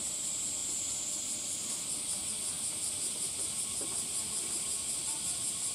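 High-pitched insect chorus: a steady shrill buzz that begins pulsing rhythmically, a few times a second, about one and a half seconds in.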